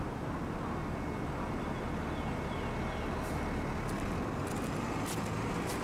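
Steady outdoor background of distant road traffic, a low continuous hiss and hum. A few short faint clicks come about halfway through.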